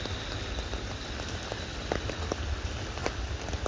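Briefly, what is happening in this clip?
Steady rain falling on water, pavement and leaves, with many individual drops ticking sharply close by.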